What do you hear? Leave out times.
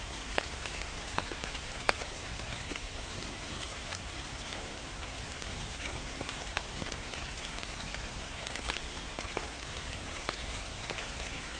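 Gentle autumn rain falling steadily: an even hiss with many separate drops pattering close by, over a faint low rumble.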